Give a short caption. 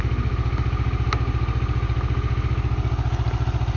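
Yamaha FZ-09's inline three-cylinder engine running at a steady cruising speed, under heavy wind rush on the helmet microphone.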